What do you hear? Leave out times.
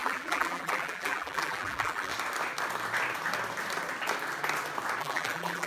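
A roomful of dinner guests applauding steadily, a dense patter of many hands clapping for an award winner.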